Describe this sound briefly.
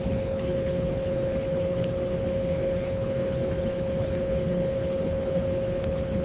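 A steady humming tone at one pitch, with a fainter lower tone beneath it, over a low rumble.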